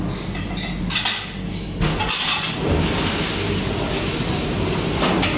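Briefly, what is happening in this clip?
Ceramic plates, bowls and metal spoons clinking and clattering irregularly as they are set into a plastic dish rack on a stainless steel table, over a steady low hum.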